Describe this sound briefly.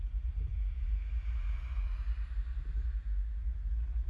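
Steady low rumble of vehicles.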